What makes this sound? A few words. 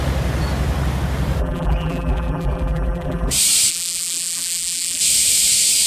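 ambience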